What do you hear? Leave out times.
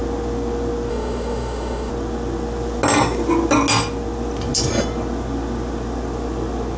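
Metal clanks from a stainless steel stovetop percolator being taken apart: its pump stem is pulled out and set down and the pot is handled.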